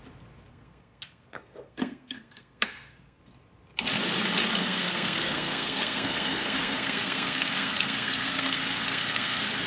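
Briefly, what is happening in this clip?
A few clicks and knocks from the food processor's lid and bowl.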